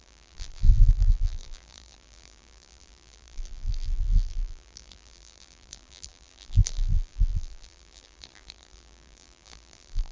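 Folded origami paper rustling and ticking as hands push and pull a modular origami octagon toward its pinwheel form, with a few dull handling bumps; one tab is sticking, so the model won't collapse smoothly.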